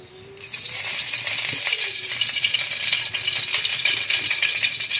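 Olive oil sizzling with light crackling in a hot wok, starting about half a second in as the oil hits the pan and then holding steady.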